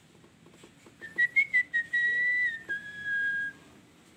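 A person whistling a short tune of a few held notes, starting about a second in and stopping a little before the end.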